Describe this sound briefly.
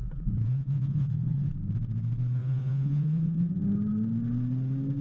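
Cromotor direct-drive hub motor on an electric motorbike whining while riding at speed, over a steady low rumble of wind and tyres.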